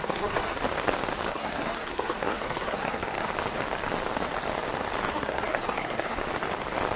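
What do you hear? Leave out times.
Steady rain falling in a dense, even patter of drops with no letup.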